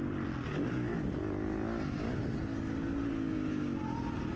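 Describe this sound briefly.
Motocross bike engine heard from the rider's helmet camera, revving hard and easing off again and again as the throttle is worked through the corners and over the rises.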